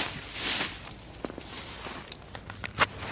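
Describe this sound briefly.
Close rustling and scraping handling noises with a few sharp clicks and knocks.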